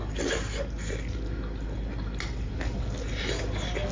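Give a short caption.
Hands mixing rice with meat and curry on metal plates: soft wet squishing with scattered small clicks of fingers against the plates.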